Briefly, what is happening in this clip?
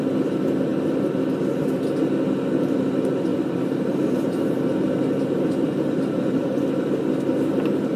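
Steady low hum of room background noise.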